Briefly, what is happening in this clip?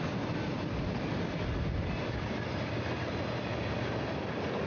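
Long intermodal freight train of trailer flatcars and double-stack container cars rolling past close by: steady noise of steel wheels running over the rails.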